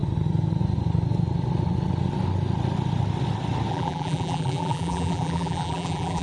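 Touring motorcycle running at steady road speed, heard from on the bike: a low engine drone under wind and road noise.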